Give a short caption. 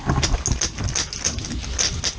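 Airsoft guns firing in a woodland firefight.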